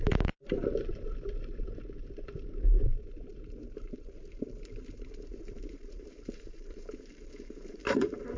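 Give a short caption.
Underwater ambience picked up by a camera in a waterproof housing.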